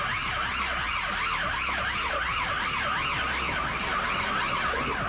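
Police car siren on a fast yelp, wailing rapidly up and down about three times a second, heard from inside the pursuing car over a low steady engine and road rumble.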